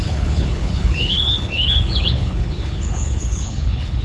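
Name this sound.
bird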